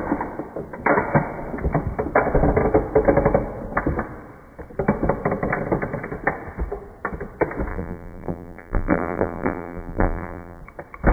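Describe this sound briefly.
Toy model car creaking and clicking under the weight of a high-heeled shoe pressing down on its roof: an irregular run of creaks and sharp cracks from its plastic and metal body.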